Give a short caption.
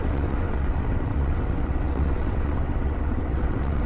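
Motorcycle riding at a steady speed: a constant engine and road rumble.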